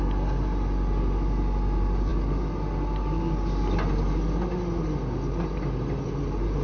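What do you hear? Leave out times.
JCB 3DX Super backhoe loader's four-cylinder diesel engine running under hydraulic load, its pitch rising and falling as the arm digs and swings, with a few short knocks.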